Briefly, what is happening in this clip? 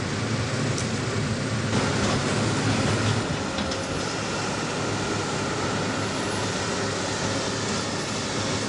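Heavy diesel engines running steadily as a log loader works loading logs onto a logging truck.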